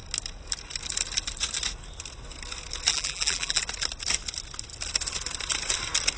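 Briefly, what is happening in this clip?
Small RC crawler's brushless motor and gears whirring in spurts as it crawls over rocks, with small clicks and rattles of the plastic body and suspension.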